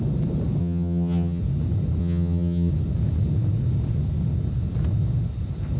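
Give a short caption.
Atlas V rocket's RD-180 first-stage engine at full thrust, climbing just after liftoff: a steady low rumble.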